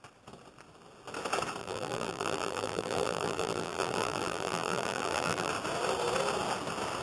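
A sled being pushed off and sliding over snow: a loud, crackling, scraping rush of noise starts about a second in and runs on steadily.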